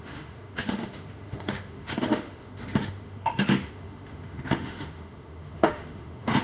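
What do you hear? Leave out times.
Stone pestle smashing and grinding crispy fried chicken into sambal in a mortar.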